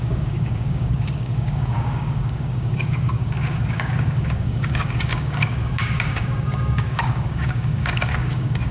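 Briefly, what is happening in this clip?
Scattered small clicks and taps of plastic and metal parts as a replacement cooling fan and its wires are fitted inside a mini projector's opened housing.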